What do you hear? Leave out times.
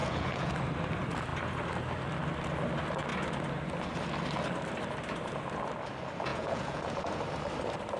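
2007 Chevrolet Silverado 2500HD's 6.0-litre gas V8 running as the pickup drives slowly across gravel, its tires crunching on the stones.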